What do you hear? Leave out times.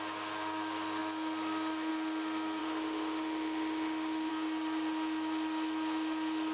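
Schwarzbau TS250A table saw running with a steady whine.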